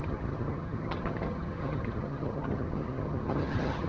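Boat engine running steadily under a low rumble, with wind on the microphone and a short sharp knock about two and a half seconds in.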